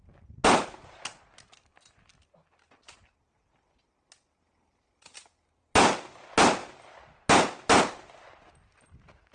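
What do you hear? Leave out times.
Pistol shots fired during a practical shooting stage.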